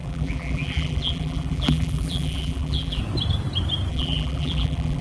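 A 54-degree wedge slamming down into bunker sand just behind a plugged ball, heard as one sharp thud about one and a half seconds in: a steep chopping blow with the leading edge that pops the buried ball out. Birds chirp in the background.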